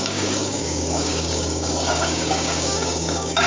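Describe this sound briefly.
Sliced onion, garlic and green chili sizzling in hot ghee in a nonstick pan, stirred with a wooden spatula that scrapes and taps lightly against the pan a few times.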